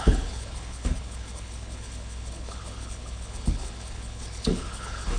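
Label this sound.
machinist setup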